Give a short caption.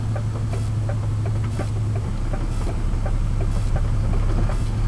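Inside a truck's cab: the low, steady drone of the idling or crawling engine under a rapid, regular ticking.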